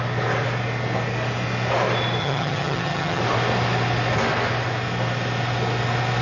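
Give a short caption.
The 15 hp electric motor drive of a Blommer carbon-steel jacketed melting tank running its sweep agitator: a steady low hum with fainter steady higher tones.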